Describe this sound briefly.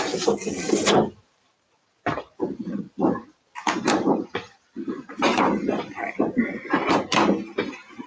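Plastic stamp sheet being handled as decor stamps are peeled off their backing one at a time.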